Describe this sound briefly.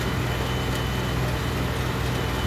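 John Deere 5210 tractor's diesel engine running steadily under load at road speed, about 30 to 35 km/h, heard from the driver's seat.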